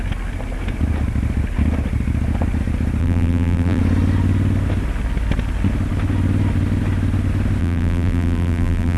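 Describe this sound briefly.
Moto Guzzi Stelvio NTX's V-twin engine running steadily at low speed on a gravel track, heard from the rider's helmet.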